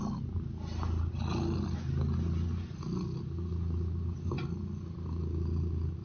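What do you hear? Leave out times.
Domestic tabby cat purring softly while being stroked: a steady low rumble that swells and eases with each breath.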